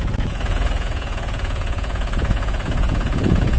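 Mahindra 265 DI tractor's three-cylinder diesel engine running steadily with a knocking beat as the tractor strains to pull its loaded trolley out of soft mud. A loud thump comes near the end.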